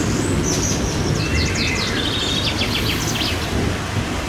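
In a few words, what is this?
thunderstorm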